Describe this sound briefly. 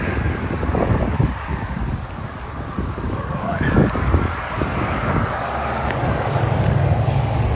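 Wind buffeting a phone microphone: an uneven low rumble that swells and drops in gusts, over a steady hiss of light rain.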